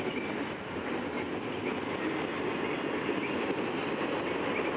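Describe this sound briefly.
Intermodal freight train cars rolling past: a steady noise of steel wheels on rail, with brief faint squeals now and then.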